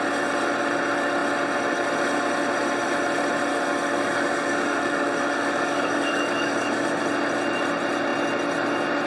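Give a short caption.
Boye & Emmes 16-inch engine lathe running steadily under power with a gear-train whine, taking a cut to thin a steel wheel spacer.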